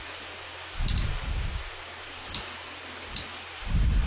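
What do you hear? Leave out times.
Computer mouse clicks, single and in quick pairs, scattered over a steady background hiss, with a few soft low thumps.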